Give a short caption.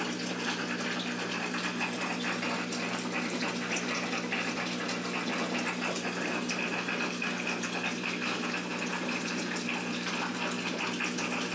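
Steady hiss of running water over a low, even hum.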